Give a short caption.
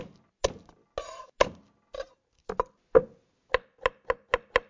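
A chef's knife cutting on a wooden cutting board.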